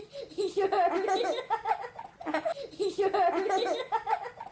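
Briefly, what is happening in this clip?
Young children laughing and giggling in repeated, high-pitched bursts.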